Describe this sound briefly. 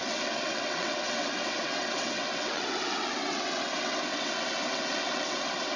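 Steady, loud pitched drone of running industrial machinery, like a fan or motor drive.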